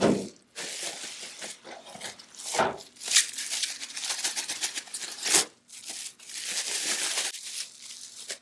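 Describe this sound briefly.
Packaging being handled: cardboard boxes opened and plastic bags and bubble wrap crinkling and tearing, with sharp knocks of parts and boxes set down on the table.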